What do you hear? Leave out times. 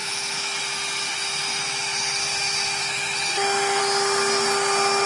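CNC router spindle running at about 24,000 rpm while a 4 mm straight-flute wood end mill cuts pockets into beech: a steady high whine over the rasp of the cut.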